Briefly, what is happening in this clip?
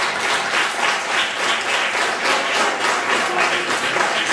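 Audience applauding in a hall, starting suddenly at full strength.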